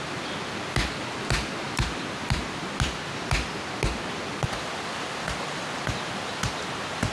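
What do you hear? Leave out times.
Sharp knocks of a hand tool striking stones as they are set into a path: four spaced strikes.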